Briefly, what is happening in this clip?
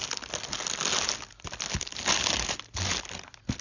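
Crinkling and rustling of plastic Lego parts bags and paper as instruction booklets are pushed into a cardboard box packed full of bags.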